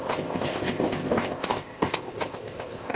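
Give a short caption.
Passenger train running past.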